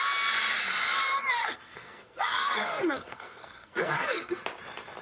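A high-pitched voice screaming one long held note, then two shorter cries that fall in pitch.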